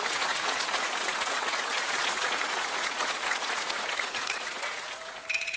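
Audience applauding steadily. Near the end the applause eases and a held instrument tone and a few sharp clicks come in as the Peking opera band starts the accompaniment.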